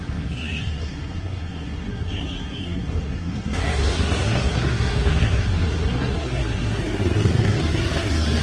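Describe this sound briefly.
City street traffic.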